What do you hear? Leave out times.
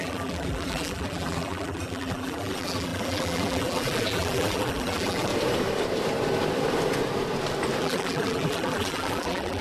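Steady rumble of a coach bus, with people talking indistinctly.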